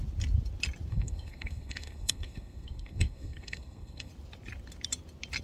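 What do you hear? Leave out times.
Small clicks, clinks and rattles of a Coleman folding shovel/pick as its screw-in extension handle is threaded onto it.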